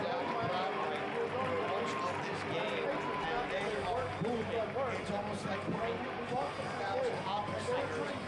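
Ballpark crowd chatter: many voices talking over one another at a steady level, with a few short knocks in the second half.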